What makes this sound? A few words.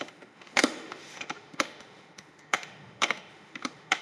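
wrench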